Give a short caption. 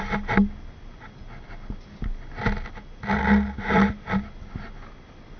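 Scraping and rustling as a plastic motorcycle seat cover and a plastic oil bottle are handled, mixed with jacket fabric rubbing. The sounds come in about four short bursts with pauses between them.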